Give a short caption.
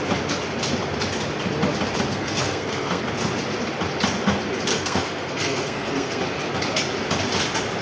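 Many computer keyboards being typed on at once: a dense, continuous clatter of key clicks from a roomful of typists, with a few sharper keystrokes standing out.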